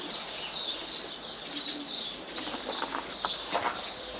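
Small birds chirping busily and continuously, with a pigeon cooing low underneath a couple of times. A few faint knocks sound now and then.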